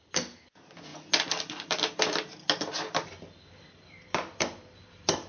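Wooden parts being handled and set down on a cutting mat. A quick, irregular run of light knocks and clacks is followed by three more single knocks near the end.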